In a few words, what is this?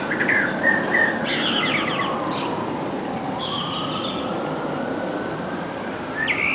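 bird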